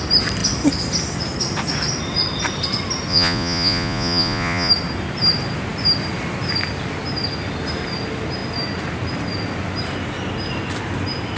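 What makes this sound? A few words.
bird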